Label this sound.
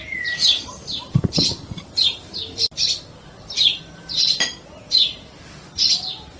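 bird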